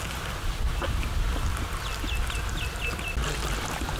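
Wet squishing and smacking of hands kneading thick masala paste into raw rabbit meat. About halfway through, a bird calls a quick run of about six short, falling notes.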